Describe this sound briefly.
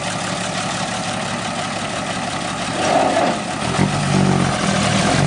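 Diesel engine of an old six-wheel dump truck running.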